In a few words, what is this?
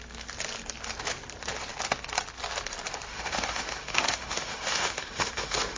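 plastic bag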